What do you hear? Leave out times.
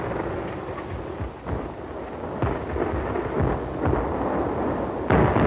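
Battle sound on a 1940s film sound track.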